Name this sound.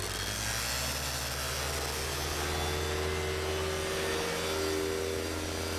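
paramotor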